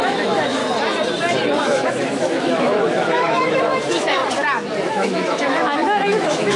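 Crowd chatter: many people talking at once in Italian, their voices overlapping.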